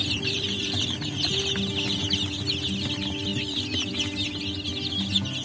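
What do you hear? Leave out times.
A flock of two-week-old Kadaknath chicks peeping constantly, many high chirps overlapping into a continuous chorus.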